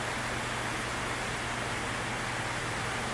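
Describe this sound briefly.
Underground metro station ambience: a steady, even rushing noise with a constant low hum underneath.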